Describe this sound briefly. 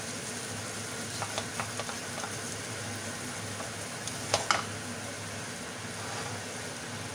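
Wooden spatula stirring and scraping thick suji halwa (semolina in ghee) around a nonstick frying pan, with soft sizzling and scattered sharp taps of the spatula against the pan.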